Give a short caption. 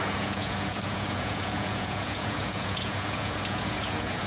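Liquid being poured into a Büchner funnel and drawn through by suction during vacuum filtration, pouring and dripping, with a steady low hum underneath.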